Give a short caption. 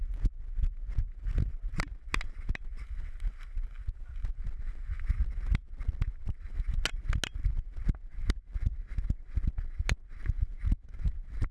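A camera strapped to a dog's harness being jostled as the dog moves: a constant low rumble of rubbing and wind on the microphone.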